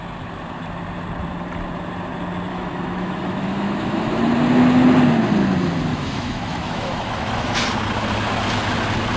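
Freightliner Cascadia 125 tractor's diesel engine pulling as the truck drives up and past. Its note rises to a peak about halfway through, drops sharply and settles to a lower steady note. A short hiss of air comes near the end.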